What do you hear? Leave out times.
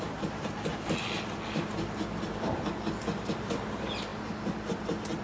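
Draw knife (push knife) paring a birch handle blank.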